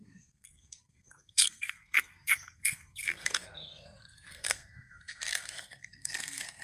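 A palm squirrel gnawing and tugging at a plastic-wrapped biscuit packet. It starts with a run of sharp, loud crunches about one and a half seconds in, then softer crackling and crinkling.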